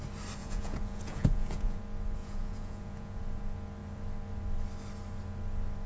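Loud, steady electrical buzzing hum over a low rumble, with a few knocks, the strongest about a second in, as the webcam is handled and moved.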